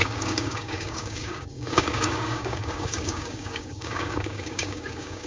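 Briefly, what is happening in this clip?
Blocks of gym chalk crushed and crumbled by hand into loose chalk powder: a dense run of crunching and crackling as the blocks break and the powder is squeezed.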